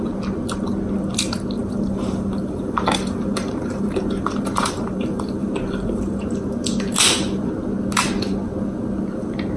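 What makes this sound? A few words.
crab shell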